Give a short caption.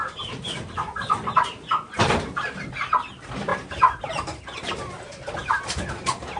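Chickens clucking, many short calls, with scattered sharp clicks and knocks.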